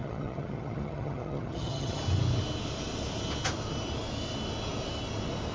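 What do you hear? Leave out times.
City bus standing at a stop with its front door open, the engine idling steadily, with scattered clicks and knocks.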